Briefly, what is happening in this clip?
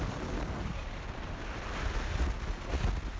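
Wind buffeting the microphone in a loud, steady rush with deep rumble, along with road noise from a moving car, recorded from the car's open window.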